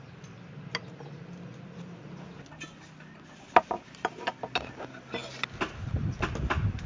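Kitchen scissors snipping through crusty baguettes: a quick run of sharp snips from about halfway in, with a low rumble near the end.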